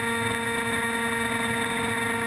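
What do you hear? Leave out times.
Electric motors and propellers of a multirotor drone whining steadily.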